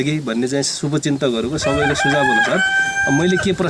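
A rooster crows once, starting about two seconds in and holding a long, steady call for about a second and a half, over a man talking.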